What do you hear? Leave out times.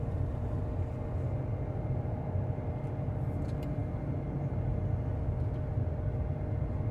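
A car driving slowly, heard from inside: a steady low engine and road rumble with a faint constant hum above it.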